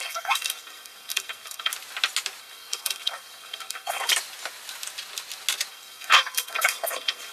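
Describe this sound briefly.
Aluminium top case of a first-generation MacBook Pro being pried up by hand: irregular small clicks, taps and scrapes of metal and plastic.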